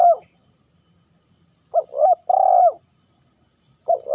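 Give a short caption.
Spotted dove cooing.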